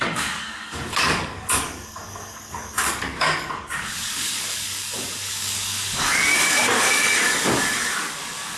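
OKK MCV860-UP vertical machining center's mechanism clunking several times, over a low hum. Then comes a blast of air hissing, with a steady whistle through it, for about two seconds.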